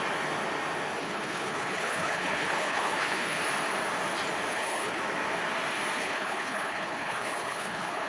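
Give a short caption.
Jet airliner engines making a steady rushing noise with a faint high whine.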